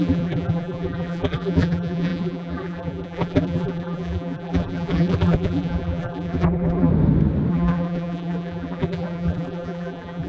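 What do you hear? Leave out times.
Aikido throws on tatami: irregular slaps and thuds of bodies hitting the mats as partners take breakfalls, many pairs at once, over the murmur of a large hall.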